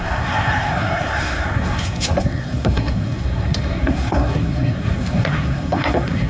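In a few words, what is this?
rooster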